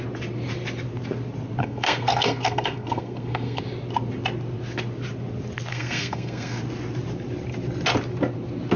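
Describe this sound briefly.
Scattered light clicks and knocks over a steady low hum.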